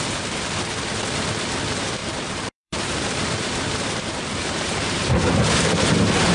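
Steady rain falling on a sailboat in a squall, then a loud low rumble of thunder starting about four and a half seconds in, right after a lightning strike.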